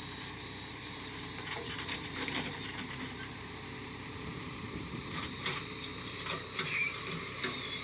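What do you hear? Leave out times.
Swaraj 963 tractor's diesel engine running steadily under load as its S-2216 backhoe digs a trench, with scattered sharp knocks of the bucket against stones. A steady high-pitched drone sits over the engine throughout.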